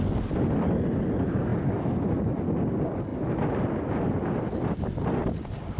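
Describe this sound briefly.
Steady wind rush on the microphone of a camera carried on a moving bicycle, with rolling road noise underneath.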